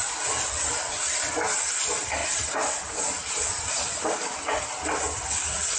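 Sliced onions sizzling in a frying pan while a spatula stirs them, with several short scrapes of the spatula against the pan.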